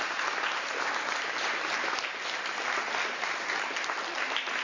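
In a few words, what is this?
applause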